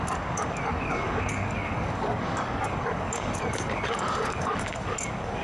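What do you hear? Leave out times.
A dog close by.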